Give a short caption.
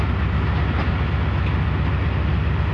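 Pakistan Railways passenger coaches rolling slowly along a station platform: a steady, loud low rumble of wheels on the track, with a few faint clicks.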